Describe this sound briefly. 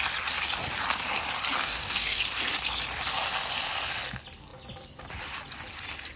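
Water running and splashing as leaves are rinsed.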